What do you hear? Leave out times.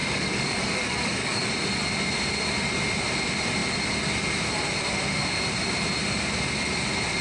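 Steady drone of a running centrifugal chiller, with a high whine over a broad mechanical rush.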